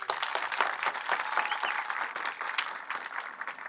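Audience applauding, dense clapping that tapers off toward the end.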